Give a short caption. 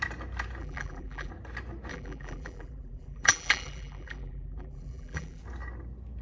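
Posi Lock Model 108 manual gear three-jaw puller being set up by hand, its T-handle spun to close the jaws: a long run of irregular small metallic clicks and ticks from the gear mechanism and jaws.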